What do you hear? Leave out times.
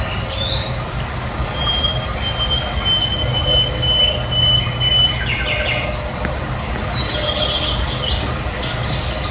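Small birds chirping and calling in short high notes.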